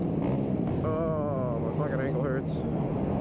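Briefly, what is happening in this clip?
Honda Grom 125 cc single-cylinder motorcycle engines running hard around a tight track, their pitch rising and falling as the riders accelerate out of turns and back off into them.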